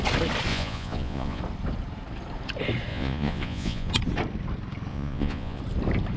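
Water splashing as a barramundi thrashes in a landing net at the surface, with wind rumbling on the microphone. Sharper splashes and knocks cluster about two and a half to three and a half seconds in.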